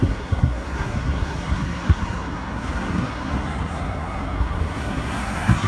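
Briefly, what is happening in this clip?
Turnigy 1/18 stadium truck's small electric motor whining in short rising and falling sweeps as it speeds up and slows down, over a steady outdoor rumble.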